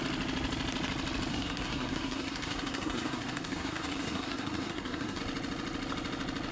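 Small outboard motor on an inflatable boat idling steadily.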